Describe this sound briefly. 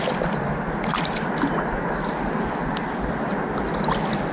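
Scattered clicks and rustles from handling an ultralight spinning rod and reel over a steady outdoor hiss.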